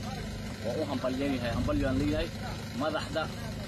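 A man talking in short stretches, with a steady low rumble beneath his voice.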